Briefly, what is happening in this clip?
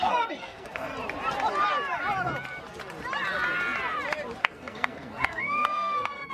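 Several voices shouting and calling out at once from the sideline of a rugby league game.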